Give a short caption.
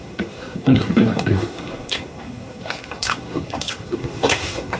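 Close-up mouth sounds of a person biting and chewing a large cheesy burrito: scattered wet smacks and small clicks.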